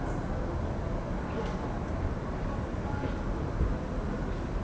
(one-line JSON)
{"title": "Montpelier train station, St Andrews, Bristol, UK - Montpelier train station at dusk", "date": "2020-08-27 20:25:00", "description": "Ambient sounds of a small train station, birds chirp, distant cars are heard, and sometimes the sounds of people walking over the metal bridge that crosses over the track, two trains come in (train 1 at 3:05 and train 2 at 17:12)\nRecorded with Roland R26 XY + Omni mics, only edit made was fade in/out", "latitude": "51.47", "longitude": "-2.59", "altitude": "43", "timezone": "Europe/London"}